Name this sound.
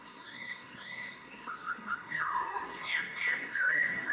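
laughingthrush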